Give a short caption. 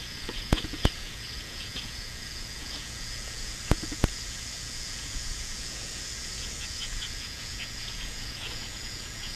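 A steady, high-pitched insect chorus, with scattered sharp clicks and knocks from puppies scuffling and wrestling in a wire pen on grass.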